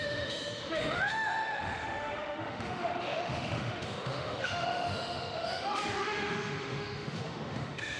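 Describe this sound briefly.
Basketball bouncing on a hardwood gym floor during play, with players' voices calling out over it, echoing in a large hall.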